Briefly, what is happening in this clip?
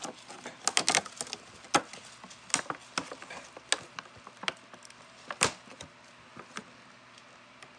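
A toy's clear plastic and cardboard packaging being cut and pulled open by hand: irregular sharp crackles, clicks and small knocks of stiff plastic.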